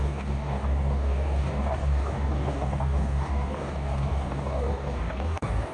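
Small tour motorboat's engine running with a steady low drone, with water rushing along the hull. The sound breaks off abruptly about five and a half seconds in, the drone dropping out briefly before it returns.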